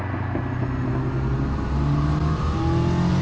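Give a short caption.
Cyan P1800 restomod's 420 hp touring-car engine, a turbocharged two-litre four-cylinder, pulling hard as the car approaches and passes.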